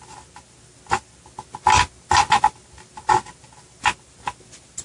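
Irregular small clicks and knocks of bolts, lock nuts and GT2 belt clamps being handled as the bolts are started by hand into the nuts on the printer bed. The loudest knock comes about two seconds in, followed at once by a quick run of clicks.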